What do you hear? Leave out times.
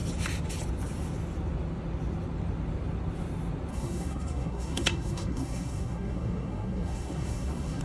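Paper pages of a handmade junk journal being turned and handled, in several short rustles.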